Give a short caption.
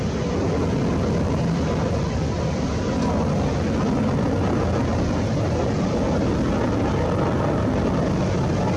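A Boeing 777's twin jet engines at take-off power as the airliner climbs out.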